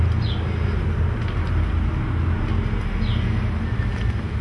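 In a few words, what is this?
bird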